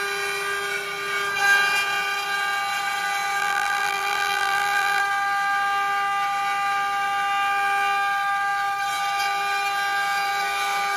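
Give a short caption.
Multi-head 4-axis CNC wood router running, its row of spindles whining at a steady high pitch with overtones as they carve spiral balusters from wood blanks turning on rotary axes.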